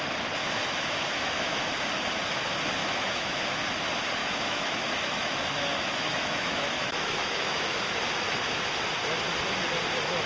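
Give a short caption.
Steady rush of a fast mountain creek running over boulders and small rapids.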